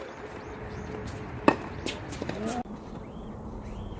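A tennis ball struck hard by a racket once, a sharp crack a little under two seconds in, followed by a few lighter knocks.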